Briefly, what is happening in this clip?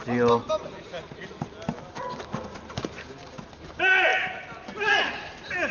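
Small-sided football being played on artificial turf: a ball kicked now and then, heard as sharp knocks.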